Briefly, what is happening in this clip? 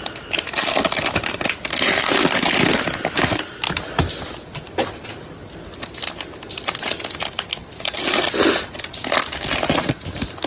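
Plastic cello-pack wrappers of Prizm baseball cards crinkling and crumpling as they are handled.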